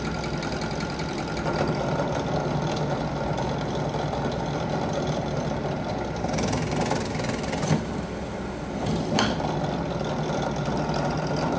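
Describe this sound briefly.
Benchtop drill press motor running steadily while a twist bit drills holes through a wooden board.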